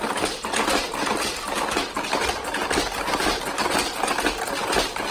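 Plastic toys on a baby jumper's tray clattering and rattling rapidly and without a break as the baby shakes the toy bar and bounces in the seat.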